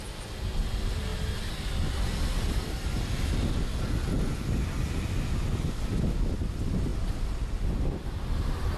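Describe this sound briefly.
Wind buffeting the binaural earphone microphones over the sound of street traffic.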